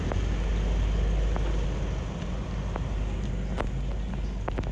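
Wind rumbling steadily on the microphone of a moving bicycle, with a few sharp clicks and rattles from the bike scattered through.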